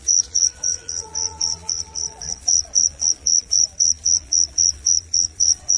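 A cricket chirping loudly at a steady rhythm: short high-pitched chirps, about four a second.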